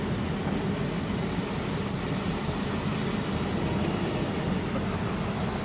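Steady low rumble with a hiss over it inside a car's cabin: the car's engine, road and air noise while driving in traffic.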